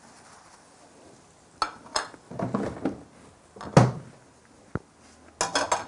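Kitchen dishes and utensils being handled: a plate clinking and knocking on a counter, with a run of sharp clicks and one heavier thunk in the middle, then a last burst of clinks near the end.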